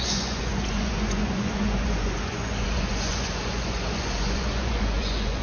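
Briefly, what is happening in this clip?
Steady low outdoor rumble with a faint hum, with a few brief high-pitched chirps or squeaks over it.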